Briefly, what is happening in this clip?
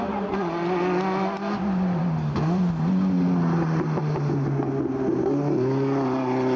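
Rally car engine revving hard, its pitch repeatedly climbing and dropping.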